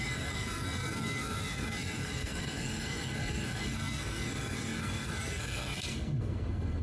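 Electric hair clipper with a number-one guard, lever open, buzzing steadily as it cuts up the side of the head; it stops with a click about five and a half seconds in.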